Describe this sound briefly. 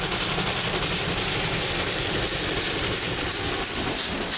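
Victorian Railways R class 4-6-4 steam locomotive R711 working hard under load, its exhaust beating rapidly with a hiss of steam as it accelerates past.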